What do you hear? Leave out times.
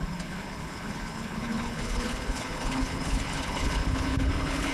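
Homemade battery-powered rail vehicle rolling along the track.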